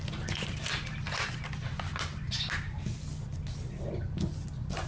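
Sheet of printer paper being folded by hand and creased flat: a string of short, crisp rustles and crinkles at irregular intervals.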